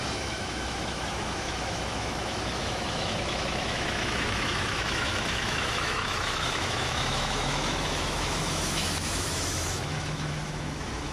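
Semi truck's diesel engine running as the grain truck pulls up to the loadout bin, with a hiss that cuts off suddenly about nine and a half seconds in.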